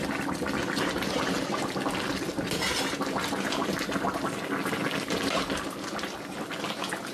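Pot of cassava leaf soup boiling hard, a steady bubbling with thick bubbles bursting and popping, a few pops louder than the rest.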